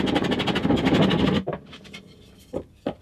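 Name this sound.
hand plane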